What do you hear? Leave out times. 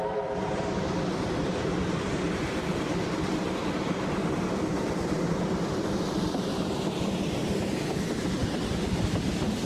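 Steam whistles of a five-locomotive steam train.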